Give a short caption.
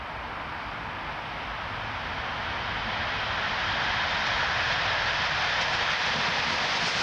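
A ChS7 electric locomotive hauling a passenger train approaches with a rumble that grows steadily louder.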